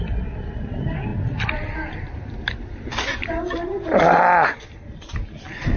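Wind rumbling on the action camera's microphone, with scattered clicks and rustles of the fish and rod being handled. About three and a half seconds in, a loud short vocal sound lasting about half a second.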